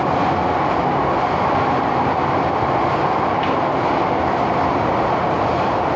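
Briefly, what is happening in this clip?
Cabin of an MTR M-Train metro car running through a tunnel: a steady loud rumble of wheels and running gear with a hum of a few steady tones.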